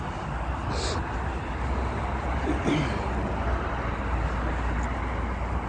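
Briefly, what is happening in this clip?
Steady road traffic noise from cars passing on the street alongside, a low continuous rumble.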